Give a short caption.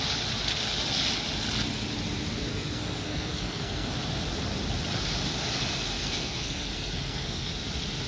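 Water from a burst underground main jetting up in a tall spray, a steady rushing hiss.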